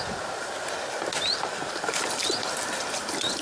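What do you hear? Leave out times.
Water poured from a plastic bottle pattering and splashing into a fabric carp cradle.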